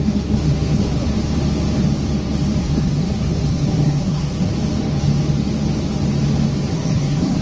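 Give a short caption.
Automatic lacquer-spraying machine running in its booth.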